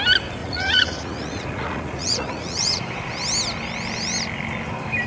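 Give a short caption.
Wood ducks calling: a series of short high squealing whistles.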